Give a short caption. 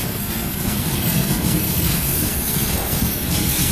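Freight train wagons rolling past: a steady, fairly loud rumble of wheels on rails.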